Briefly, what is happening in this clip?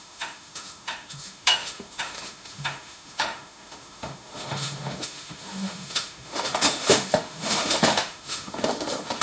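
A spatula scraping and knocking against a wok as food is stirred and fried, over a sizzle.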